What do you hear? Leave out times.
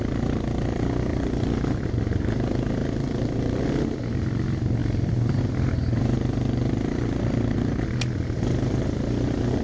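ATV engine running steadily while the quad is ridden along a dirt trail, heard onboard from the rider's helmet.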